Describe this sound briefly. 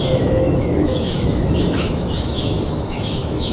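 Songbirds chirping and calling continuously.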